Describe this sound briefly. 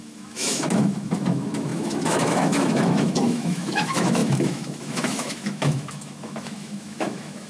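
Inside a moving Otis traction elevator car.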